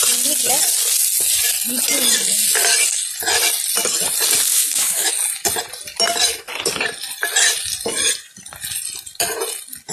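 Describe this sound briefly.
Chopped onions sizzling in oil in a black iron kadai while a steel ladle stirs them.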